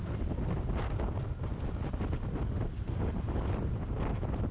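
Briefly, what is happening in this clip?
Loud, gusty wind rushing over the microphone of a handlebar-mounted camera as a road bike rides fast close behind a flatbed truck. A low rumble of the truck and road runs underneath.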